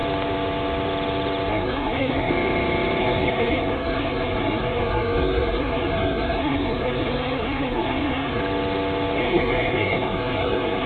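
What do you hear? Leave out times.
Steady electrical hum made of several constant tones.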